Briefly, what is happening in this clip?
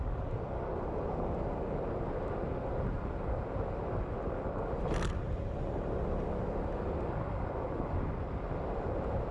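Yamaha XMAX maxi-scooter's single-cylinder engine running steadily under way, blended with wind and road noise.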